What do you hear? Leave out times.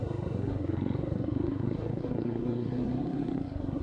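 KTM RC 390's single-cylinder engine running through a full Akrapovic exhaust while riding, its pitch rising in long sweeps under throttle and dropping back sharply several times. Short bursts of higher-pitched tones cut in over the engine now and then.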